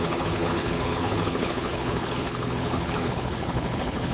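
Helicopter hovering low, its rotor and engine running steadily, with a thin high whine on top.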